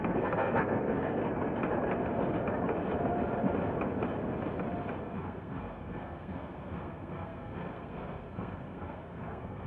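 Steam-hauled train rolling along the track with a steady clickety-clack of wheels over rail joints, growing fainter from about halfway through.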